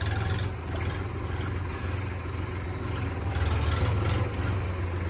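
Massey Ferguson tractor's diesel engine running under way, heard from the driver's seat: a deep, steady drone that swells slightly about three and a half seconds in.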